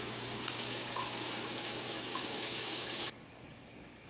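Shower running: a steady spray of water, cutting off suddenly near the end.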